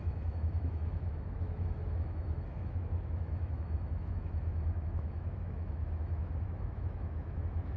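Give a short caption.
Freight train rolling by with a steady low rumble.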